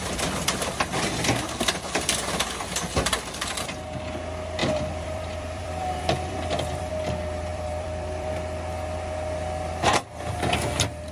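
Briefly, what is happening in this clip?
Rear-loader garbage truck's compactor cycling with the engine running: the hydraulic packer blade crushes bulk waste with much cracking and metal clanking.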